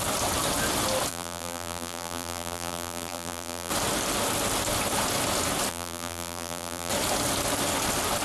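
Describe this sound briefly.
Steady rain falling, with scattered drops ticking.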